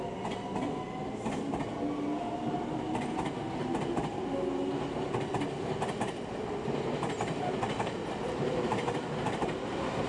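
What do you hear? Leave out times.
Electric commuter trains running through a station: a steady running rumble with wheels clicking over rail joints and a whine that slowly rises and falls in pitch.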